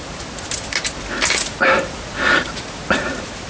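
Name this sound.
hand tools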